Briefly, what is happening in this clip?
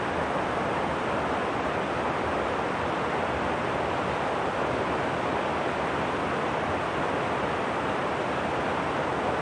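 Stream water rushing over a low rocky ledge in a small cascade.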